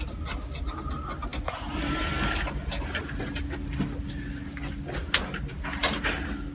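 Light scattered clicks and rustling of hands handling lock hardware and wiring, over a low steady hum.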